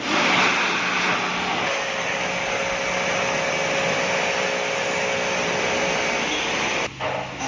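Pressure washer spraying a jet of water onto a plastic washing-machine pulsator: a steady hiss of water with the pump's hum beneath. It starts just after the beginning and stops near the end.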